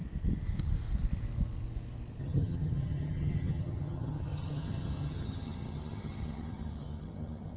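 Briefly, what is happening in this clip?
Wind buffeting the microphone in loud, irregular low gusts that die down, over a faint steady low hum.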